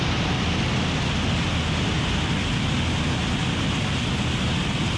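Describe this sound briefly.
Gleaner S97 combine running steadily while harvesting corn: a constant mechanical rush and rumble.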